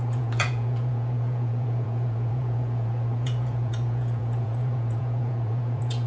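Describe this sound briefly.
Close-up eating sounds of king crab legs: wet chewing and picking at the crab meat and shell, with scattered sharp clicks, over a steady low hum.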